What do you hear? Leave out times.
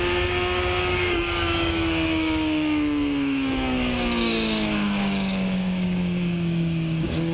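Onboard sound of a Kawasaki Z1000's inline-four engine under hard riding on a track. The engine pitch climbs and falls several times as the throttle opens and closes through the corners, with a few sudden steps in pitch, over steady wind rush.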